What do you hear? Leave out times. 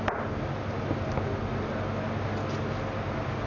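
A knife cutting and trimming raw lamb shank on a hard work surface, with a few sharp taps of the blade, about three, over a steady low hum.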